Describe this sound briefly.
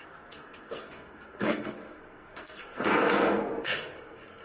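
Ceramic wall tiles and plaster being struck and pried off a concrete wall with a pry bar: irregular knocks, scraping and the clatter of tile pieces breaking away and falling, in bursts with short pauses between them.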